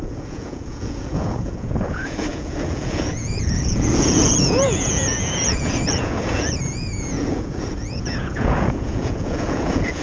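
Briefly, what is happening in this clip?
Wind noise on the microphone and the rushing scrape of sliding down a packed snow run, swelling in surges as the rider turns.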